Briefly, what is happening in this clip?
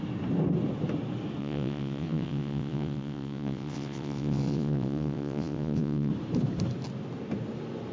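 Thunder rumbling, heard from inside a car over rain.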